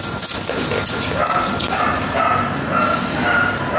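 Dog whimpering in a series of short, high whines, about two a second, with a couple of sharp clicks before them.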